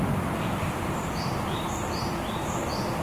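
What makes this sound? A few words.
bird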